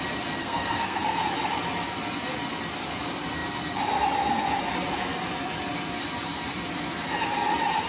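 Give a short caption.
Large band sawmill cutting lengthwise through a big trembesi (rain tree) log: a steady machine noise.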